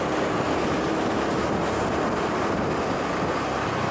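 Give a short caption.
A large vehicle's engine running steadily, a low hum that drifts slightly in pitch, under a loud, even rushing noise.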